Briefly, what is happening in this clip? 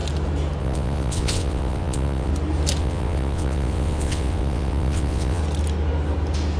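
Plastic clothes hangers clicking and sliding along a clothing rack as garments are pushed aside one by one: irregular sharp clicks over a steady low hum.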